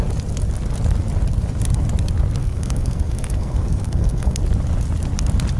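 Crackling fire: a steady low rumble with many scattered sharp crackles and pops.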